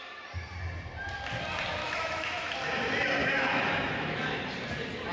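A basketball bouncing on a gym's hardwood floor, with voices echoing in the hall; a sharper thud comes near the end.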